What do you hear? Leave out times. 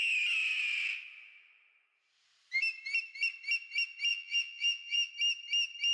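Eagle calls: a long, high scream that falls slowly in pitch.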